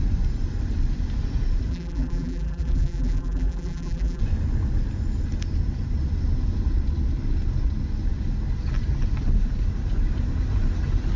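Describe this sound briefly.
Steady low rumble of a car driving along a road, heard from inside the cabin: engine, tyre and wind noise, with a few faint clicks.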